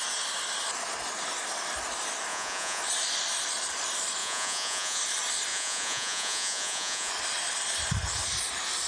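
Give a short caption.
Rosebud heating torch flame hissing steadily as it heats and brazes a cast-iron steam chest casting.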